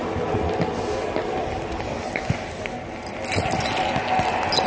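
Dog's collar tags jingling in a few sharp clinks from about three and a half seconds in as the dog shifts its head, over a low steady background murmur.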